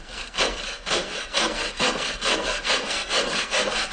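Freshly sharpened and set bow saw with cutter and raker teeth sawing through a log in a test cut, rasping on both push and pull strokes. The strokes quicken as the cut goes on.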